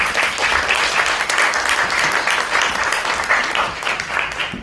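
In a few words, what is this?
applause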